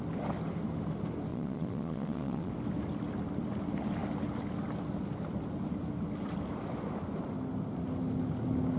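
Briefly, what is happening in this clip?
Small coastal chemical tanker passing close by: the steady drone of its diesel engine, with water rushing along the hull.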